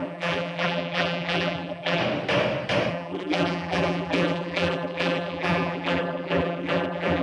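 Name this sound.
hammer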